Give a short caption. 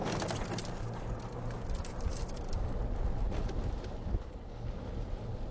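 Golf cart driving on a paved path: a steady low rumble of tyres and running gear.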